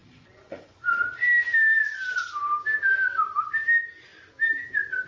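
A tune being whistled: a string of gliding notes that starts about half a second in, with short breaks between phrases.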